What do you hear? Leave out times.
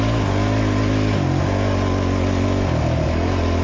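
Off-road vehicle engine revving.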